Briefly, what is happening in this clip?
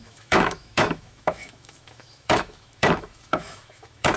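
Knife chopping garlic on a thick round wooden chopping block: a few separate heavy chops.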